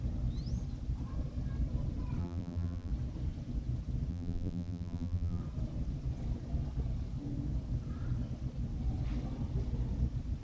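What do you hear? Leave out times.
Steady low background rumble, with a few faint small sounds scattered through it.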